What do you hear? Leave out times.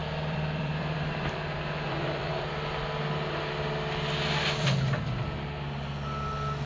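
Caterpillar skid steer loader's diesel engine running steadily as it hauls a bucket of stone, with its reversing alarm beeping in two short runs.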